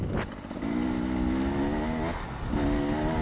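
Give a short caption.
Enduro motorcycle engine on the rider's own bike, revving up and easing off again and again as it is ridden along a dirt track, over a steady rushing noise.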